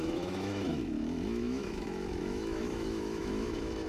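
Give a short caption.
Single-cylinder two-stroke engine of a 1987 Yamaha YZ125 dirt bike running under way on a trail. The revs rise and fall repeatedly with the throttle.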